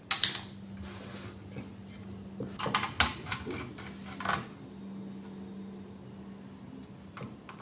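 Scattered sharp clicks and light metallic clinks as the metal backplate of a Radeon R9 380 graphics card and its small screws are handled and lifted off: the sharpest click about half a second in, a quick cluster around three seconds, and a few lighter ones later.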